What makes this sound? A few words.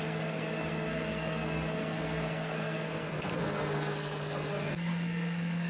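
power tool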